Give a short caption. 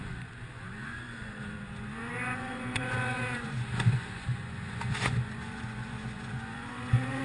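2008 Ski-Doo Summit 163 800 cc two-stroke snowmobile engine revving up and down over and over as the rider works the throttle in deep snow.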